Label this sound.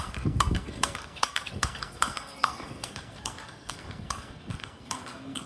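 horse hooves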